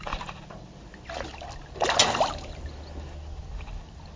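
Hooked smallmouth bass splashing and thrashing at the water's surface beside a boat as it is landed: a few short splashes, the loudest about two seconds in, over a steady low hum.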